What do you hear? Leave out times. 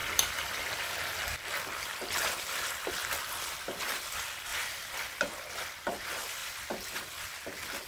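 Wooden spatula stirring penne pasta in sauce in a metal kadai, with irregular soft scrapes and clicks against the pan, over a faint steady sizzle from the pan on the heat.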